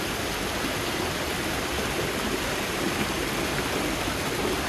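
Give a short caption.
Hot-spring water pouring and splashing from a small waterfall into an outdoor rock bath: a steady, continuous rush of falling water.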